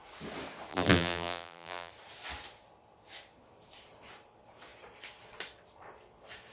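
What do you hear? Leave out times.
Pen scratching across paper in short, irregular strokes as a drawing is inked.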